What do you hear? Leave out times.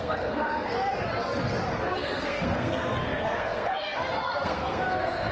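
Basketball game sound in a gym: the ball bouncing on the court and voices of players and spectators echoing in the hall.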